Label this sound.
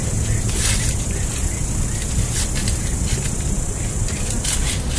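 onion peeling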